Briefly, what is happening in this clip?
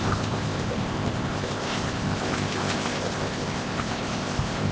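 Small stream's water running steadily over a shallow, rippled bed.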